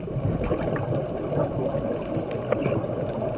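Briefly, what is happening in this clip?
Underwater sound through a camera housing.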